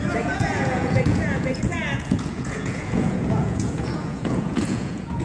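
Basketball being dribbled on a hardwood gym floor, a string of sharp bounces, with a few short high squeaks from sneakers and voices of players and spectators echoing in the gym.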